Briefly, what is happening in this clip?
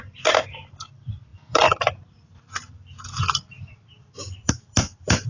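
Claw hammer tapping bent, used nails straight on a wooden block: sharp, irregular metal-on-wood taps, some in quick runs with short pauses between.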